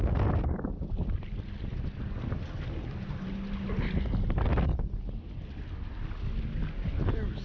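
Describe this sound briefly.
Strong wind buffeting the microphone in gusts, a loud rumbling noise that rises and falls over the choppy water.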